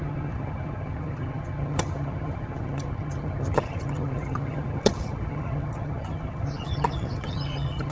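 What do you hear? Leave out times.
Tennis rally on a hard court.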